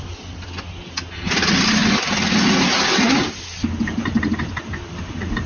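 A power wrench runs for about two seconds, backing out a top mount bolt. Then comes a quick run of light clicks, about six a second.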